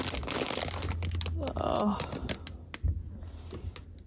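Cellophane ornament bag crinkling as a wrapped glass fish ornament is picked up and turned in the hand. The crinkling is densest for the first second and a half, then thins to scattered crackles and dies away near the end.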